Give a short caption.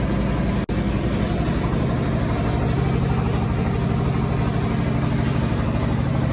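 Fishing boat's engine running steadily, a loud low hum.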